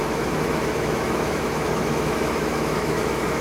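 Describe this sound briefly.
Grain auger and its drive engine running steadily while wheat drains out through the bottom of a truck trailer, a continuous engine-like drone with a little grain rush.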